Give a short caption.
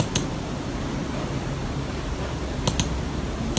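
Computer mouse buttons clicking on a vertical ergonomic mouse.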